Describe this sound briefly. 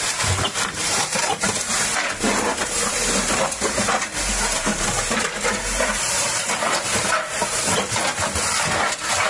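380 V electric pan-type concrete mixer running, its paddles churning a gravelly cinder-block mortar with a dense, continuous rattle of stones against the steel drum.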